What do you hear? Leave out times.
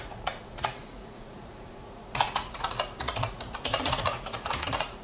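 Computer keyboard typing: faint runs of keystrokes in several bursts, with short pauses between them.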